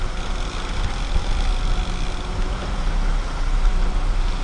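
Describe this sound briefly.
Twin outboard motors on a fishing pirogue running steadily under way, a continuous low rumble with a faint steady drone over it.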